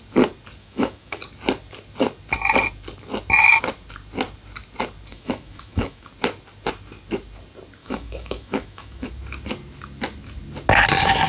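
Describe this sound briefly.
Close-up chewing and wet mouth clicks from someone eating soup.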